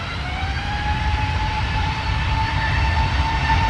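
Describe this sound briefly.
easyJet airliner's jet engines spooling up to take-off thrust.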